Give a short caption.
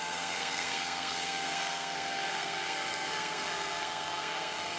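Paramotor's two-stroke engine and propeller running at high power as it climbs out just after takeoff, a steady loud buzzing note.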